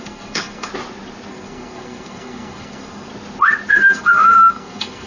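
A sharp tap about half a second in, then a person whistling a short phrase a little past halfway: a quick upward swoop followed by three notes stepping down.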